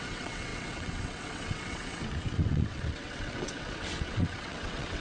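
Safari truck engine idling steadily, with a few dull low thumps about two and a half seconds in and a sharper one past four seconds.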